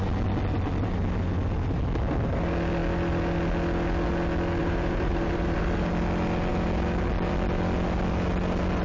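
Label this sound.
car engine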